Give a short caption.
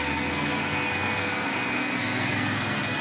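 Hino 500 FM 280 JD dump truck's six-cylinder diesel engine running under load as the loaded truck pulls uphill past and away, with a steady high whine over the engine note.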